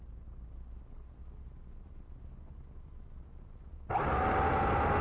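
A low rumble, then about four seconds in the Syma X8C quadcopter's motors start suddenly and run loud, a steady whine of spinning propellers.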